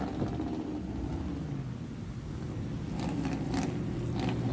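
Lifted pickup truck engines revving up and down as the trucks power through a mud bog, their tyres spinning and throwing mud and water. Several short, sharp bursts cut through the engine noise in the second half.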